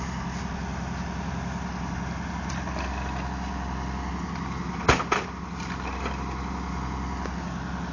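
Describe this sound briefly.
Tractor-mounted post driver hammering wooden fence stakes into the ground.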